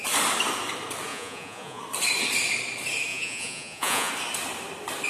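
Badminton rackets striking the shuttlecock in a doubles rally: several sharp hits, the loudest about every two seconds, each echoing in a large hall, over a background of spectator chatter.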